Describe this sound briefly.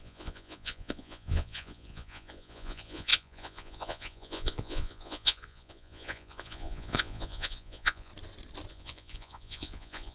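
Close-miked chewing of crunchy food (raw green vegetables with fried fish and rice), with many sharp crunches and wet mouth sounds.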